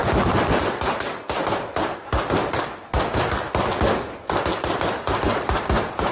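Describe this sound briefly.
A devotional ground battery of firecrackers (batteria pirotecnica) laid along the street, going off in a rapid, continuous rattle of bangs.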